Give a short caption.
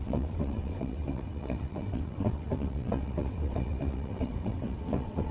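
Train of double-deck Vivalto passenger coaches rolling past, its wheels clicking rapidly over the rail joints.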